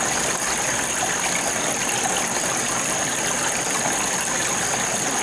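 Steady rushing of running water with a thin, high, steady whine on top; it starts and cuts off abruptly.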